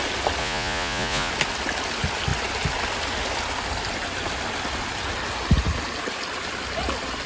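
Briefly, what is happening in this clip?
Steady rush of water running over rocks in a small trail-side stream.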